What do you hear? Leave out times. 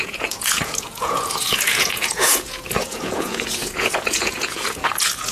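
Close-miked biting and chewing of crisp fried food dipped in cheese sauce: crunching bites, many small crackles and wet, sticky mouth sounds. Part of it is played fast-forwarded.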